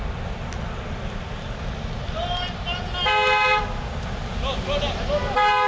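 Car horn honking: two short blasts, each about half a second, about two seconds apart, over the rumble of passing traffic.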